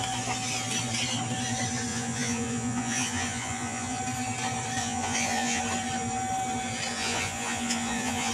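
WPL D12 RC truck's small electric motor and gearbox whining steadily as it crawls along under a load of wood, with a couple of clicks near the end.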